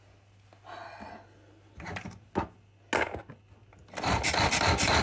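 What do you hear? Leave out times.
Hand-pull string food chopper being pulled over and over.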